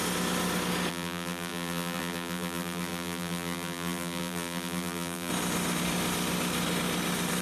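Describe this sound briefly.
Wood-Mizer LT35 portable bandsaw mill sawing white oak: the engine runs steadily under load while the band blade cuts through the log with a steady hiss.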